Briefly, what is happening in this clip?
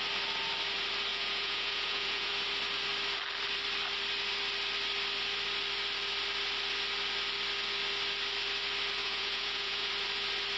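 Airbus A320 cockpit noise in the climb after takeoff: a steady rush of air with a constant low hum.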